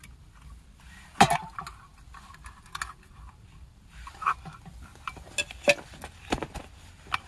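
Light, scattered clicks and knocks of camping gear being handled: a small gas canister being fitted to a portable camping stove on a wooden board, and plastic bottles and metal cups being picked up and set down. One sharper knock comes about one and a half seconds in, and a run of small clicks follows in the second half.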